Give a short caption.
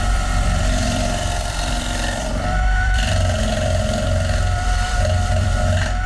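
Wood lathe running with a steady motor whine while sandpaper held by hand rasps against the spinning wooden disc.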